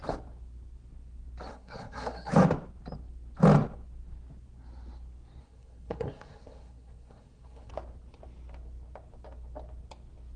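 Knocks, clunks and clicks of a comm box being screwed to a metal display cabinet with a cordless drill, with two loud knocks about two and a half and three and a half seconds in, then lighter clicks and rattles, over a low steady hum.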